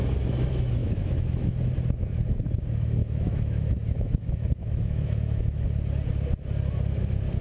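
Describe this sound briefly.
Mitsubishi Lancer Evolution VIII's turbocharged 2.0-litre inline-four engine heard from inside the cabin, pulling at a steady pitch.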